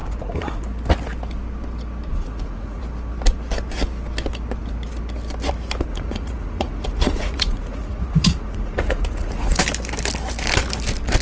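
The plastic wrap and packaging of a sealed trading-card hobby box are torn and crinkled as the box is opened, with scattered rustles and clicks. The sound grows busier and louder over the last few seconds.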